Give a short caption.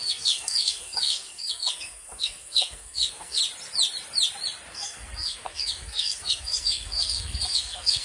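Baby chicks peeping.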